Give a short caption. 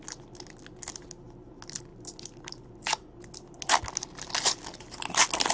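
Foil-wrapped baseball card packs being torn open and crinkled by hand, in irregular bursts of crackling with short pauses between them.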